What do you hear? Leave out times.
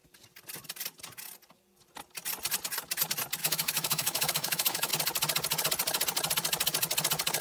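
Antique treadle sewing machine stitching steadily at speed, doing free-motion embroidery, with a fast, even stitching rhythm.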